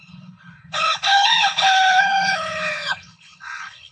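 A rooster crowing once, a call of about two seconds that begins about a second in.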